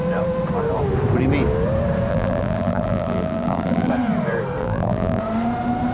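Freestyle FPV quadcopter's brushless motors whining in flight, the pitch rising and falling with throttle. The quad runs Betaflight 4.0.6 with a "high performance" filter tune.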